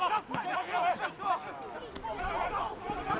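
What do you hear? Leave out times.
Several men's voices calling out over one another, with crowd chatter behind.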